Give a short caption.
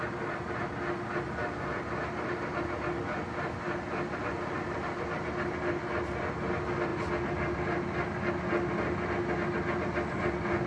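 Standard Modern 2040 engine lathe running with its spindle at 337 rpm: the 20 hp motor and headstock gears give a steady mechanical whir with a constant hum.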